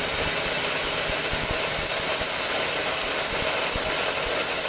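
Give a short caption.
Chop saw cutting a 35 mm steel shaft to length.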